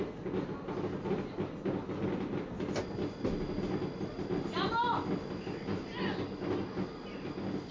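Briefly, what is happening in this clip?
Tram running slowly, heard from inside the driver's cab: a steady low rumble of motors and wheels on the rails.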